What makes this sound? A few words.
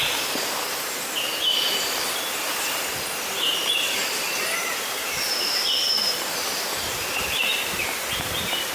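birds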